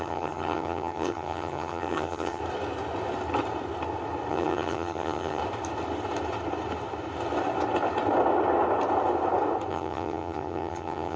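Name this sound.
storm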